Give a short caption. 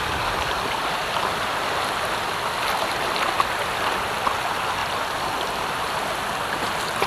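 Steady river water lapping and rippling against the hull of an inflatable stand-up paddleboard, with scattered small splashes and taps from the paddle and the moving water.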